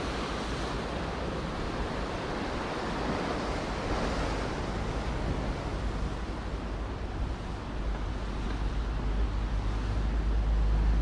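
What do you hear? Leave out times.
Waves washing on the shore, a steady rushing noise, with wind buffeting the microphone.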